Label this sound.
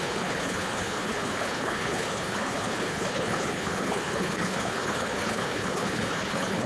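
background noise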